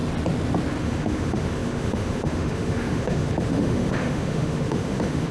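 Pileated woodpecker pecking at a tree trunk: about a dozen sharp, separate wooden taps at an uneven pace, often in pairs, the slow single blows of a bird excavating wood rather than drumming.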